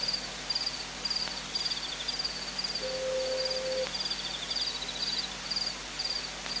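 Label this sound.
insects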